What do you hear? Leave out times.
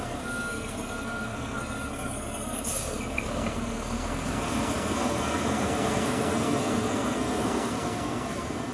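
Front-load garbage truck working: its diesel engine runs under load while the forks come down.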